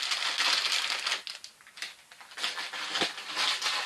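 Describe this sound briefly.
Crinkly plastic candy bag and other food packaging rustling and crackling as they are handled in a box.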